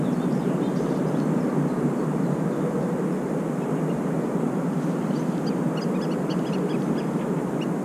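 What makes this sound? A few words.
ambient noise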